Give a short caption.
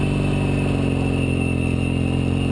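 Triumph Thruxton's parallel-twin engine running steadily while riding.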